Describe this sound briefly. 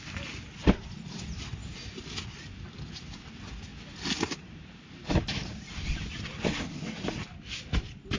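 Camping gear being handled on a nylon tent floor: rustling and scattered knocks and clicks as a backpack is unpacked and a folding foam sleeping pad is unfolded and pressed flat.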